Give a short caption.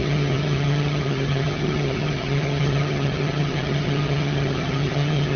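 Tower air fryer oven running: its fan gives a steady, unchanging whirr with a low hum under it.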